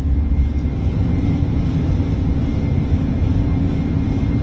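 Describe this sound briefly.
Cabin noise inside a Boeing 747-400 climbing just after takeoff: a steady, loud low rumble of engines and rushing air.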